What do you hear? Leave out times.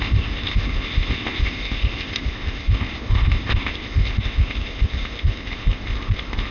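Mountain bike rolling along a dirt trail: tyres crunching over the dirt, the bike rattling and clicking over bumps, and wind buffeting the microphone as a steady rumble with irregular thumps.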